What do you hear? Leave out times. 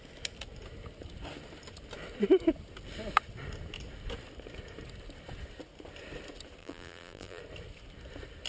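Mountain bike riding fast down a dirt singletrack, heard from the bike: a steady low rumble of wind on the microphone and tyres on dirt, with the bike rattling and a few sharp knocks over bumps.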